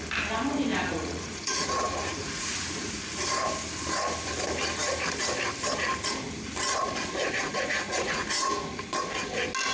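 A long metal spatula scrapes and stirs onions and spice paste frying in hot oil in a large metal pan, with a steady sizzle underneath. From about one and a half seconds in, the scrapes against the pan come about twice a second.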